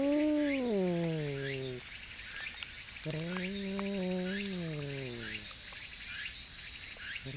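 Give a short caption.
Tabby cat growling: long, moaning growls that rise and fall in pitch, about seven of them. The cat is warning off a rival cat nearby even while being stroked. A steady high-pitched insect chorus runs underneath.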